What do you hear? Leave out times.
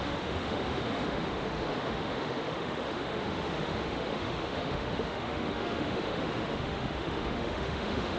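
Atlantic waves breaking and washing among rocks.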